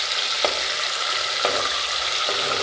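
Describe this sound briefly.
Paneer cubes sizzling steadily as they deep-fry in hot oil in an aluminium pressure cooker.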